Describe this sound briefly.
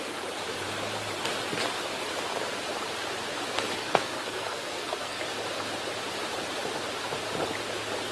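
Steady rushing hiss, like running water or wind, over which the Toyota Land Cruiser FZJ80's inline-six is faintly heard at low revs, swelling in short throttle blips as it crawls over boulders. A few sharp knocks.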